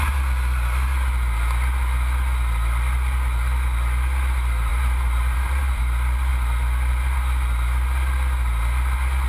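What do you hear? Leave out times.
Škoda 1.8 turbo four-cylinder engine of a rallycross buggy, heard from onboard. It runs at low revs while the buggy rolls slowly.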